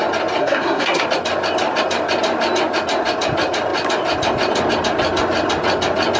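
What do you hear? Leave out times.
Pennsylvania Railroad cab signal code generators clicking inside a trackside relay cabinet: several 180 ppm units and one 120 ppm unit pulsing their relay contacts in a dense, steady rhythm of clicks over a steady hum.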